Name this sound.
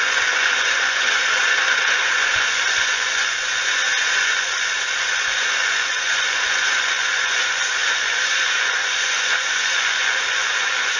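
radio static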